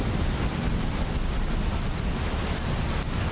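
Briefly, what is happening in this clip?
Heavy rain pouring steadily, with a deep, continuous low rumble of a thunderstorm underneath.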